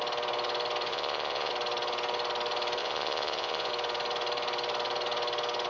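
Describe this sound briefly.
Film projector running: a steady mechanical whir with a constant hum that stays the same throughout.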